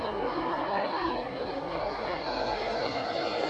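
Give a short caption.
Boeing 737 MAX jet airliner on landing approach, gear down, passing low overhead.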